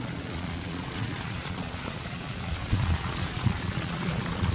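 Swimming-pool water: a steady rushing hiss, joined about three seconds in by choppier low splashing as a swimmer pushes off and glides through the water.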